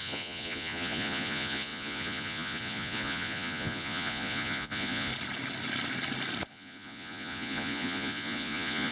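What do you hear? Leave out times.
A steady stream of water pouring into a bucket of whole wheat grain, filling it to soak the grain.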